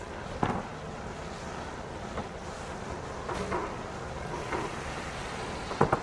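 Knife and raw chicken knocking on a cutting board while a whole chicken is cut up: a few sharp knocks, one about half a second in and a louder double knock near the end, over a steady hum of room noise.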